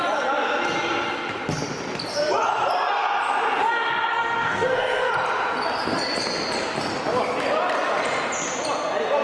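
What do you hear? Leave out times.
Futsal match play in an echoing sports hall: players shouting and calling to each other, with the ball being kicked and bouncing on the wooden floor.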